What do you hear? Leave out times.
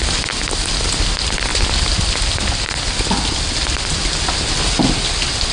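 Wet snow or sleet falling and pattering steadily on leaves and a wooden fence.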